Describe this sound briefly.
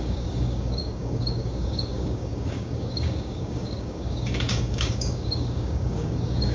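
A 1985 Hunter Original ceiling fan's oil-bath motor running with a steady low hum.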